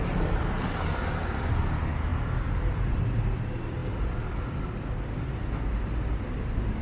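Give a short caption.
Low, steady rumble of large vehicles running.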